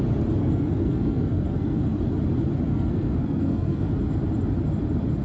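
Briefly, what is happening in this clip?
Steady low rumble of a Boeing 737-800's CFM56-7B engines and rushing air, heard from inside the passenger cabin.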